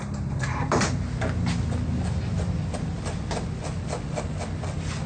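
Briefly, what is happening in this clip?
Electric dog clippers buzzing steadily while shaving out a mat matted tight to the skin.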